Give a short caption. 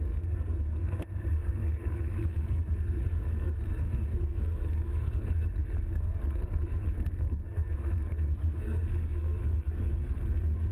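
Wind buffeting the microphone of a stem-mounted GoPro on a road bike descending at high speed: a loud, steady low rumble.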